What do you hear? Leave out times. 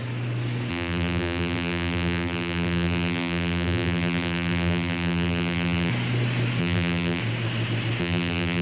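Beechcraft Baron's twin piston engines and propellers droning steadily on a landing approach, heard inside the cabin: a strong low hum under a rushing noise, wavering slightly in level.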